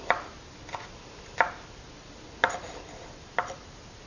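Chef's knife dicing green bell pepper on a bamboo cutting board: five sharp knocks of the blade striking the board, about a second apart.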